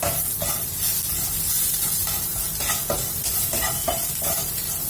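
Wooden spatula stirring crushed garlic, ginger and green chilli as they fry in a nonstick pan: a steady sizzle with irregular scrapes and taps of the spatula on the pan, about two a second. The aromatics are being sautéed to cook off their raw pungency.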